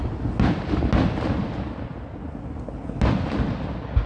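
Fireworks display: shells bursting with sharp bangs, two about half a second apart early on, a third about three seconds in and a fainter one near the end, each trailing off in an echo.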